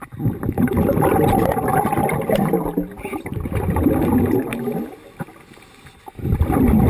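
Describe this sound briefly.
Scuba regulator exhaust heard underwater.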